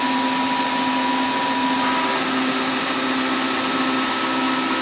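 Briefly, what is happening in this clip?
Wire-cut EDM machine running: a steady hum with several steady whining tones that switch on and off.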